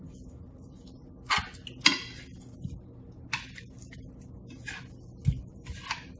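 A silicone spatula scraping and tapping against a stainless steel frying pan while tossing pieces of pork in sauce: about six short, irregular scrapes and taps, the loudest about one and a half seconds in.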